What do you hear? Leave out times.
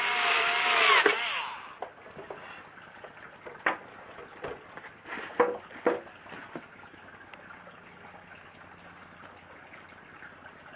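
WORX cordless screwdriver running as it drives screws into a sheet-steel case.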